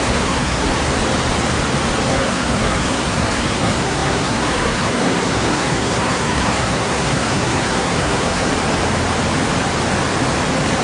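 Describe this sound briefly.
Floodwater rushing in a torrent down a street.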